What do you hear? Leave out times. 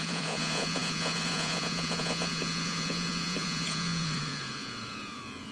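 Hitachi Ultrastar C10K147 2.5-inch 10,000 rpm SAS hard drive running, a steady spindle hum and high whine with rapid irregular seek clicks as the system shuts down.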